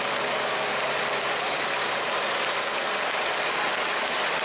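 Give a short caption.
Two twin-turbine helicopters, an AgustaWestland AW169 and an AW109 Trekker, flying a display: a steady rush of rotor and turbine noise.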